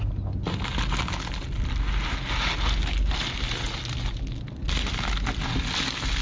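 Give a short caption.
Hands opening a printer's cardboard box.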